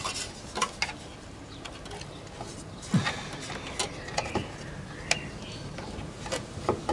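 Irregular light clicks and taps of computer case parts being handled, with a dull knock about three seconds in.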